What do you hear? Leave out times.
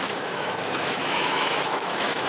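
Ash shaken from a scoop onto the embers at the bottom of a tandoor pit, giving an irregular scatter of soft ticks and pattering.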